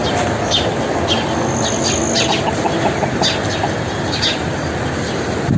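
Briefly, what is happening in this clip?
Birds chirping quietly.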